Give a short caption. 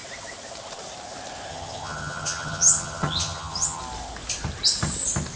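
Forest ambience of birdsong.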